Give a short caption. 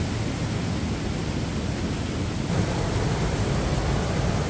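Roar of a large waterfall.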